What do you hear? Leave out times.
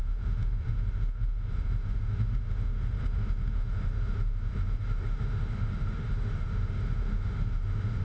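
Steady in-flight cockpit noise of a Cessna Citation X business jet: a constant low rumble with a faint steady whine above it.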